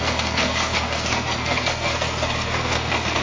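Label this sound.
rotary harrow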